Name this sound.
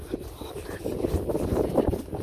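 wind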